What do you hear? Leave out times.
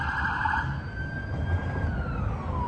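Police emergency vehicle siren.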